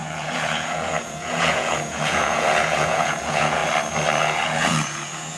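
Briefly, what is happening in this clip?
Blade 550X electric RC helicopter flying aerobatics: a steady high motor whine over the rotor blades' whooshing beat.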